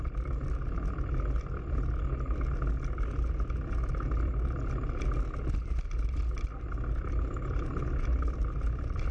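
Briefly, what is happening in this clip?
Steady wind rumble on a bicycle-mounted GoPro Hero3's microphone while riding along a paved street, with tyre and road noise underneath.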